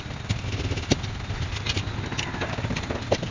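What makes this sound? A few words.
animal call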